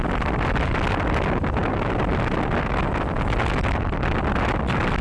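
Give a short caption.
Steady rush of riding wind over the microphone on a moving Yamaha NMAX scooter, with the scooter's running and road noise beneath it.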